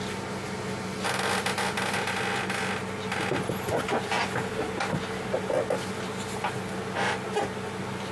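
Flat watercolour brush drawn across paper, a soft scratchy hiss lasting a little under two seconds, followed by scattered light clicks and knocks as the brush is handled. A faint steady hum runs underneath.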